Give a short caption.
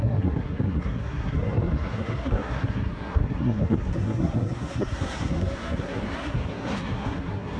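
Road traffic on a busy street, with cars and trucks passing in a steady low rumble.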